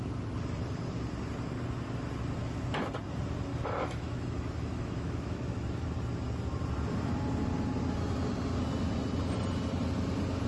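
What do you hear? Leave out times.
Doosan 225LCV tracked excavator running on its diesel engine as it crawls off a lowboy trailer, a steady low drone.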